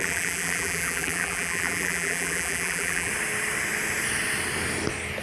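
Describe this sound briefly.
TIG welding arc on Monel 400 (nickel-copper alloy) pipe, a steady hiss with a faint hum.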